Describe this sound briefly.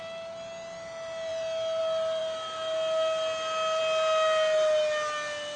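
Whine of a 50mm electric ducted fan on a model A-4 Skyhawk jet in flight.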